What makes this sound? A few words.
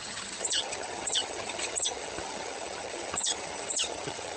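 animal calls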